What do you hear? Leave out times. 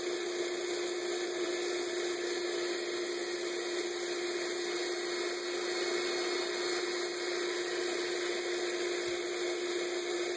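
Power sanding: a Bosch cordless drill spins a sanding disc against a green-wood natural-edge bowl turning on a running wood lathe, giving a steady motor whine under a broad sanding hiss.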